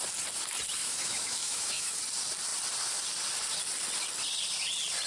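Outdoor scrubland ambience: a steady hiss of insects, with a few short bird chirps in the last couple of seconds.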